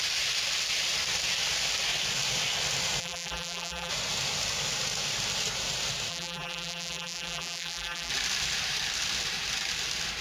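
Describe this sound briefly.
HO and N scale model trains running on the layout's track: a steady rushing hiss of small metal wheels on rail and small electric motors.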